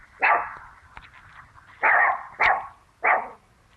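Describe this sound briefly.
A dog barking repeatedly, about six short sharp barks at irregular spacing, some coming in quick pairs.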